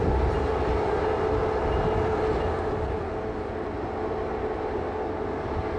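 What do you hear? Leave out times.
Canadian Pacific Holiday Train cars rolling slowly along the track, a steady whine over the rumble of the wheels.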